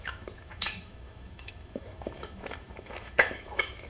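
A person chewing loudly close to the microphone, mukbang-style: a few sharp wet mouth clicks and smacks, the loudest pair near the end, over a low steady hum.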